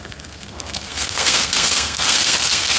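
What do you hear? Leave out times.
Dogs scrambling through dry fallen leaves.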